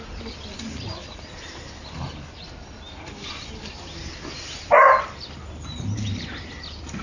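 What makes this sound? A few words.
dog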